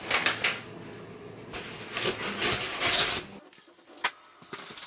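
Paper and cardboard packaging being handled, rubbing and rustling in several bursts, then a brief lull with a single knock near the end.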